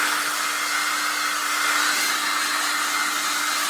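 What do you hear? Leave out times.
A small electric appliance motor running steadily: a loud rush of blown air over a constant low hum.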